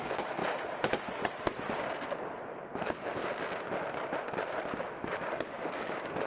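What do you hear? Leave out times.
Many fireworks and firecrackers going off at once from all around: a continuous dense crackle of bangs, cracks and pops with no break.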